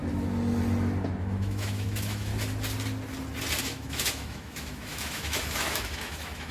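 A low steady hum for about the first three seconds, then a clamshell heat press is opened and the sublimation paper and pressed shirt are pulled off it: short clicks and paper and fabric rustling.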